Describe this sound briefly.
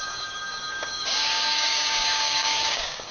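Sharp plastic clicks and snaps as a laptop's plastic bottom cover is pressed down and its clips catch.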